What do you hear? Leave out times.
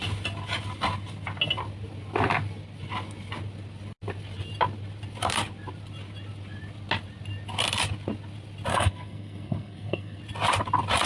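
Large kitchen knife chopping carrot on a wooden cutting board.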